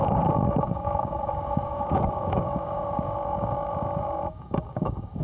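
Camcorder zoom motor whining in several steady tones while the lens zooms in, cutting off suddenly near the end, with knocks and bumps of the camera being handled throughout.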